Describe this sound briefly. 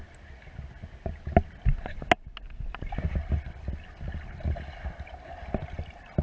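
Swimming-pool water heard underwater through a GoPro in its waterproof housing: gurgling water movement with scattered clicks and knocks.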